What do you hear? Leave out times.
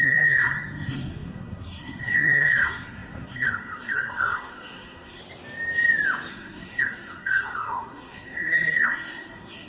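Orioles calling.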